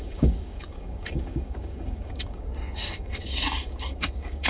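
Eating sounds: a knock about half a second in, then wooden chopsticks scraping and clicking against a stainless steel food container, and a slurp of stew from the container a little after three seconds in, over a steady low hum.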